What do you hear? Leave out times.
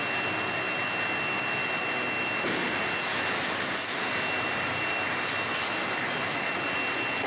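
Automatic 5-ply corrugated board pasting machine running.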